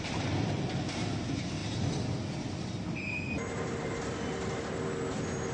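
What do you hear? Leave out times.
Steel coil slitting line running: a steady, heavy mechanical rumble of rollers and moving steel strip.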